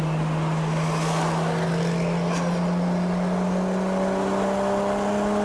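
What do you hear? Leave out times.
Nissan Skyline R33's straight-six engine heard from inside the cabin while driving.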